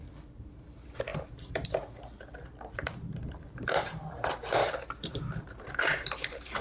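Trading card pack wrapper crinkling and cards being handled, with scattered small crackles and three sharper crackles about four, five and six seconds in.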